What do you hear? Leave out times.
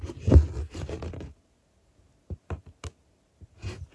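Hand embroidery being worked in chain stitch: a needle and thread drawn through cotton fabric and fingers handling the cloth, in irregular rustles and scrapes with a few soft knocks.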